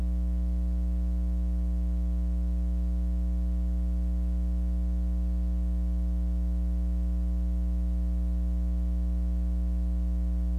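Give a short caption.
Steady electrical mains hum: a low, unchanging drone with a stack of overtones above it, and nothing else to be heard.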